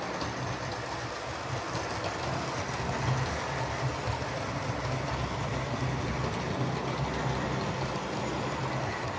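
OO gauge model train, a diesel locomotive hauling Bachmann Mk2a coaches, running past on the track: a steady rolling rumble of wheels on rail with a low motor hum.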